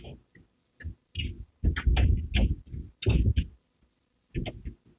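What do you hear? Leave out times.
Irregular plastic clicks, taps and knocks of hands working at a microwave's bulb housing and hinged light cover while pressing a new LED bulb into its socket.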